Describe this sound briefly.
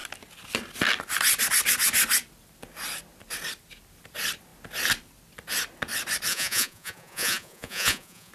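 A short cardboard rocket-motor casing tube rubbed by hand on sandpaper fixed to a sanding bar, smoothing and rounding its freshly sawn end.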